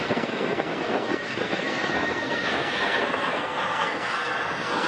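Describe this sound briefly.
Airbus A330-200's Rolls-Royce Trent 700 turbofans at low approach power as the airliner flares just above the runway.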